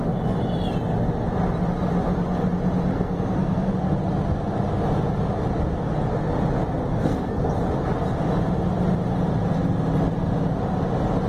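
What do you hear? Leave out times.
Steady engine and road drone of a bus on the move.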